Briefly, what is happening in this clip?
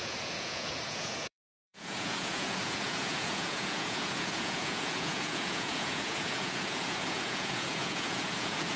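Rushing water of a rocky river cascading over boulders, a steady full rush.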